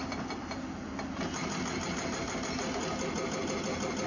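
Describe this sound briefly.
Hydraulic breaker on a Hyundai HX210S excavator hammering limestone: a rapid, steady pounding of strikes, with brief pauses, over the excavator's running diesel engine.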